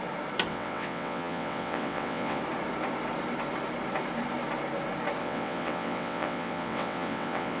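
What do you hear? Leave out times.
Warco WM250V lathe starting at its slowest speed.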